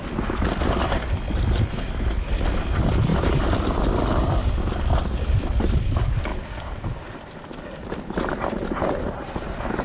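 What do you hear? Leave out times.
Mountain bike descending a dirt forest trail: wind rushing over the camera microphone and tyres rumbling over the ground, with frequent knocks and rattles from bumps.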